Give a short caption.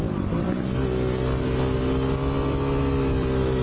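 Dirt bike engine running hard under way, its pitch climbing and dropping several times as it revs up and eases off.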